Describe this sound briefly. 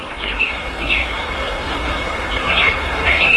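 Birds chirping faintly: short, high chirps come in scattered clusters over a steady background hiss.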